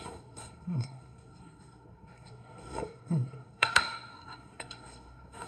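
Close-up chewing and mouth clicks from a person eating pempek, with two short falling hums of the voice, one about half a second in and one past the middle. The loudest sound is a sharp double clink of a metal spoon against a ceramic plate about three and a half seconds in.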